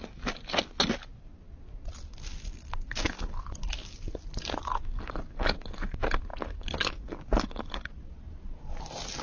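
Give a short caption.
Close-miked eating: crisp crunching bites and chewing of a panko-crumbed fried sushi roll and other foods.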